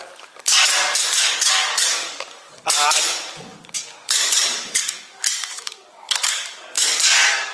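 An APS Shark gel blaster pistol firing several shots a second or two apart, each shot a sharp report that rings briefly in the small room, with the slide cycling.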